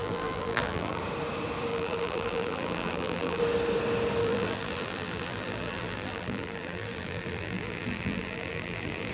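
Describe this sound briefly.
Metro-North M8 electric multiple-unit train pulling out of the station. Its electric drive whines, rising slowly in pitch as it accelerates, and wheel clatter and knocks grow louder as the cars pass close by.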